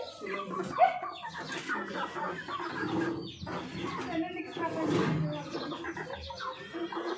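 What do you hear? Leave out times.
Flock of young aseel chickens clucking and calling.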